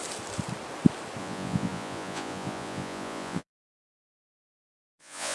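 Wind through the conifers and across the microphone, with a few soft knocks. Then comes a moment of dead silence, and a small stream splashing over rocks comes in near the end.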